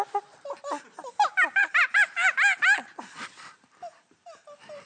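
Performers imitating monkeys with high-pitched vocal calls: a quick run of about nine rising-and-falling whoops between one and three seconds in, with shorter scattered grunts and squeaks around it.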